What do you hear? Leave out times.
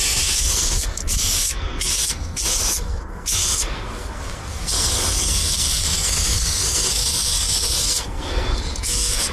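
Aerosol spray-paint can hissing in long bursts as lines are sprayed onto a concrete wall, with short breaks between strokes.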